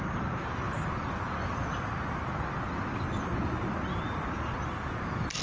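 A Daisy 880 multi-pump air rifle fires once near the end with a sharp pop. A second, quieter click follows a moment later, and the shooter calls the shot a ricochet. Before it there is only steady outdoor background noise.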